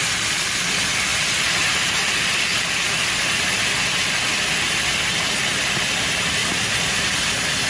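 Beer being poured into a hot pan of seared beef short ribs, hissing and steaming steadily, over the steady noise of a kitchen exhaust fan.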